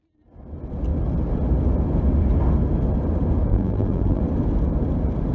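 Steady road and wind noise of a car driving at highway speed, a deep rumble with a hiss above it, fading in from silence within the first second.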